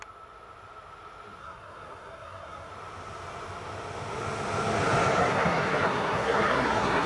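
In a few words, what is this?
freight train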